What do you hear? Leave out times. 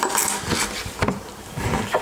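Black plastic five-gallon bucket and its fittings being handled: repeated knocks, clicks and scrapes as hands work inside the bucket fitting a threaded part into a drilled hole.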